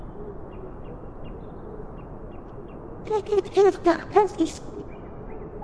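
A bird calls about five times in quick succession near the middle, over a steady outdoor background hiss. Faint, scattered chirps come earlier.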